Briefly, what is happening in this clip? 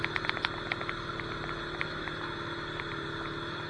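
Honda Rancher four-wheeler's single-cylinder four-stroke engine running at a steady speed on a trail ride, with scattered light clicks and rattles.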